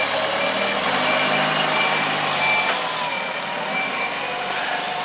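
Forklift engine running under load while it pushes a snow plough, its pitch shifting a couple of times, with the reversing alarm giving short high beeps at intervals.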